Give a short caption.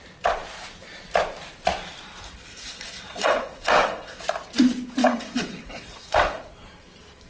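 Dice being played on a small tabletop: about ten sharp knocks and clatters at uneven intervals as dice are thrown and set down.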